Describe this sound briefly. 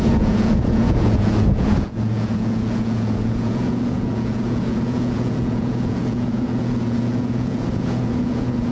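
A motorboat engine running steadily at speed, with wind buffeting the microphone and water rushing past.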